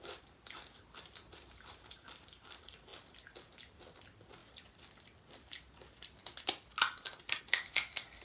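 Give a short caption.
Close-up mouth sounds of chewing crisp, hollow fried puris of panipuri.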